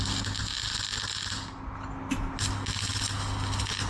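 Electric arc welding on steel plate: a crackling, spitting arc in three bursts. The first lasts about a second and a half, the second is a brief blip, and the third runs about a second and a half to the end, with a low hum under the welds.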